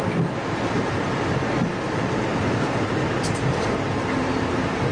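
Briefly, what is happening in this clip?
Amtrak Piedmont passenger train rolling with a dense rumble as it slows for a station stop.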